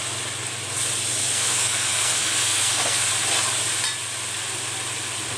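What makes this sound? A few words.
frying pan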